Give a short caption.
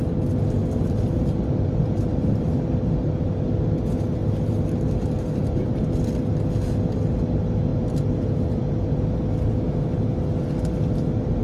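Steady low rumble inside the cabin of an Airbus A350-900 airliner, with one constant humming tone over it and a few faint ticks.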